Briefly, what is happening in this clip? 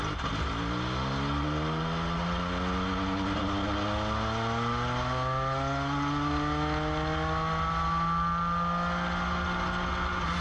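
Race car engine heard from inside the cockpit on a dirt oval.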